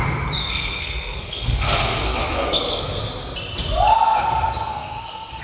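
Indoor volleyball rally: the ball struck sharply by hands and arms about every two seconds, with short shoe squeaks on the court floor and players calling out, echoing in a large gym hall.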